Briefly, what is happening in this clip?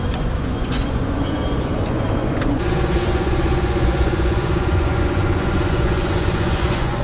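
Repair-shop work sounds.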